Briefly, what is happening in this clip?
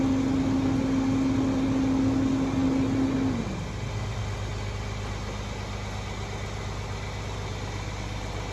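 Mack MR garbage truck's diesel engine running at raised revs while the Heil Formula 4000 rear packer goes through its hydraulic packing cycle.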